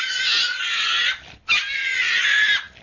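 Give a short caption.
A cat and a small dog fighting: a few short yaps.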